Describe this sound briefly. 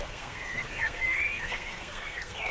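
Birds chirping: many short, quick calls come and go throughout over a faint steady hiss.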